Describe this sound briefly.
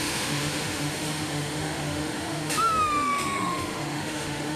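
Grand Éléphant mechanical elephant.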